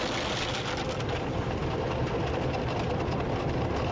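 Belanger tunnel car wash heard from inside the car: water spraying and cloth brushes washing over the body and windshield as a loud, steady rush, over a steady low hum.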